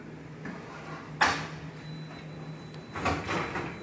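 Otis traction elevator arriving at the landing: a steady low machine hum, a single sharp clunk about one and a half seconds in, then the hoistway doors sliding open with a run of rattling clatter near the end.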